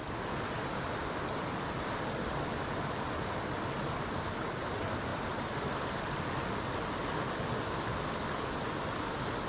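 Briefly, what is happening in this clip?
Fast creek water, swollen after rain, rushing steadily.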